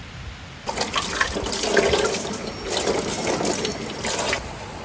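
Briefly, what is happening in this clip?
Tap water splashing onto a dish held under the faucet as it is rinsed by hand in a stainless steel sink, without detergent.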